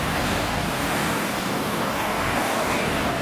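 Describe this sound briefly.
Steady city road traffic: cars running along a street shared with a street-running Hankai Mo501-type tram.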